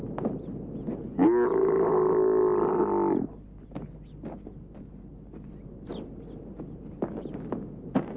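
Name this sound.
camel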